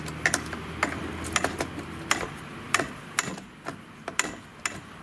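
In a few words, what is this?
hand tools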